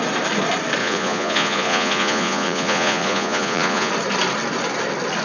lyon - biennale d'art contemporain, soiree des artistes
Lyon, France